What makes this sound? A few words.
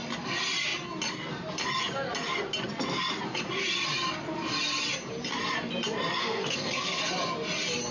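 spatula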